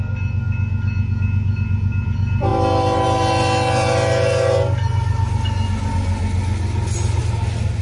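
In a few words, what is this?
train horn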